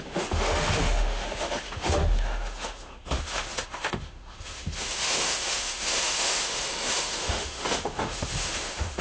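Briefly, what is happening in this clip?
Cardboard box flaps and a plastic bag rustling and crinkling as an RV roof fan assembly is lifted out of its box and unwrapped, with occasional dull thumps of the box and fan on a table.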